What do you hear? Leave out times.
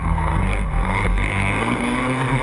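KTM 450 SX quad's single-cylinder four-stroke engine revving hard and backing off again and again as it is ridden. Its pitch climbs and drops many times with the throttle and gear changes, heard up close from the handlebars.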